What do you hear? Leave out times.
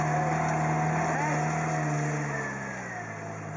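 Jeep Wrangler TJ engine pulling steadily under load as the Jeep crawls up a steep, rocky hill, growing louder as it nears.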